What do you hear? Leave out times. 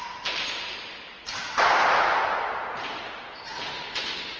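A rally.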